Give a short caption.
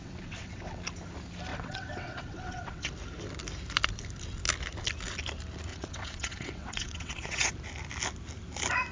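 Close-miked chewing, with frequent sharp mouth clicks and smacks, as a man eats sticky rice and grilled fish.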